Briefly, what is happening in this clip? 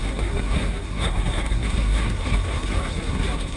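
Steady low rumble and wash of a boat under way at sea, with wind buffeting the microphone.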